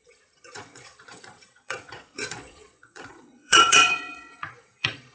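A steel ladle stirs chunky vegetables in a metal pot with soft scraping clicks. About three and a half seconds in it knocks against the pot twice with loud, ringing metallic clanks, followed by two lighter knocks.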